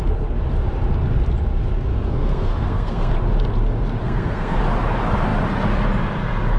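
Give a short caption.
Steady low rumble of wind and road noise from a bicycle-mounted action camera while riding on asphalt.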